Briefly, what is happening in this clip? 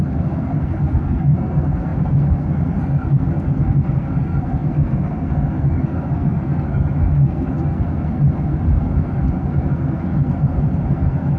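Steady cabin noise of a Boeing 737-900 at cruise, heard from a window seat by the wing: the low hum of the CFM56-7B turbofan engines mixed with the rush of air over the fuselage.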